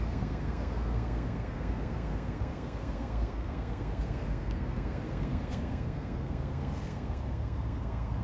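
Steady low rumble of a motor vehicle running, with a few faint clicks about five and a half and six and a half seconds in.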